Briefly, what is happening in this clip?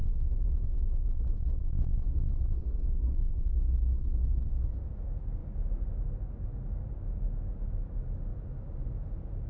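Vehicle driving on a rough dirt track, heard from inside the cab.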